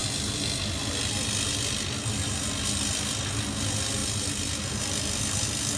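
Laser cutting machine running while it cuts: a steady mechanical hum with a constant hiss over it.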